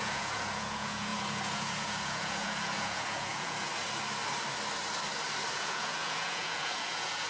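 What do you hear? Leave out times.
Rain hissing steadily, with a passing vehicle.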